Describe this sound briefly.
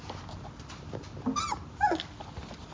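Four-week-old sheepadoodle puppies at play, giving a few short, high yelps and whines.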